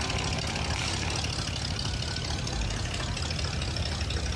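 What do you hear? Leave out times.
Car engines idling at a street classic car show, a steady low rumble.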